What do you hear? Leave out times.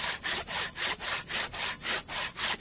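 Handsaw cutting through a slab of very hard mangosteen wood.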